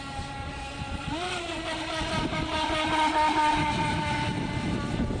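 Radio-controlled model speedboat running fast across the water, its motor a steady whine. The whine rises in pitch and grows louder about a second in, then eases off near the end.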